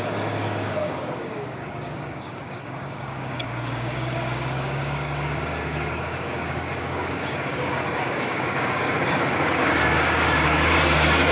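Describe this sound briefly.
Heavy diesel trucks grinding slowly along a sandy dirt road, their engine notes rising and falling as they labour over the loose sand.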